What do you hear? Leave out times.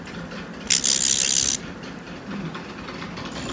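40K ultrasonic cavitation probe running against water in a plastic tub.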